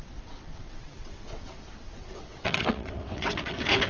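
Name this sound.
wire handling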